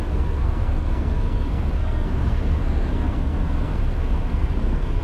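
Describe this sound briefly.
Steady low rumble of a moving vehicle in motion, with even running noise and no distinct events.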